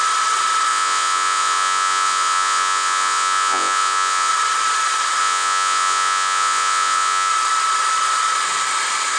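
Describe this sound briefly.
Steady whir of an electric fan or blower with a constant high-pitched whine, unchanging throughout.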